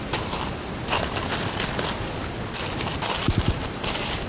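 Clear plastic packaging bag crinkling in several short bursts as a small part is unwrapped by hand.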